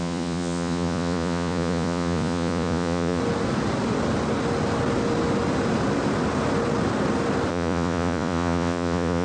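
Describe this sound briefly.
Tommy's Express automatic tunnel car wash running: big rotating brushes scrubbing a car and water spraying, over a steady machine hum.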